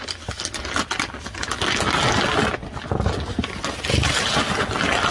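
Clothing being handled and moved about, rustling and crinkling in an irregular run of soft scrapes and light clicks.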